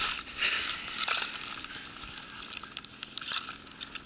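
Boots crunching and scuffing on lake ice strewn with broken ice chips, an irregular run of crackles with small glassy clinks of ice fragments. The loudest crunch comes a little over a second in.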